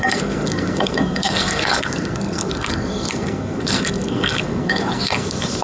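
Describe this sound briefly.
A spoon stirring raw chicken pieces coated in masala paste in a bowl.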